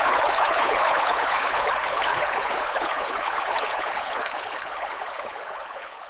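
Flowing river water, a steady rushing wash with fine trickling and lapping detail, fading out gradually until it is gone.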